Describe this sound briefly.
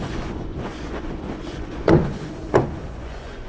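Toyota Tacoma's plastic bed rail cap being pressed down by hand onto the bed rail, its clips snapping into place.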